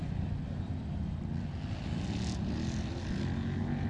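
Several 500–750 cc class racing ATVs running hard around a dirt track, their engines overlapping in a steady, loud mix.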